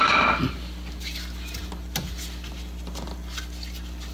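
A hammer tapping a tight-fitting neoprene bushing and its metal sleeve into a golf cart's front control arm. One sharp metallic hit right at the start rings off within about half a second, followed by a few faint clicks.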